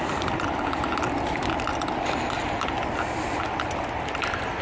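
Light, irregular clicking of footsteps on an asphalt road, about two or three steps a second, over a low steady hiss.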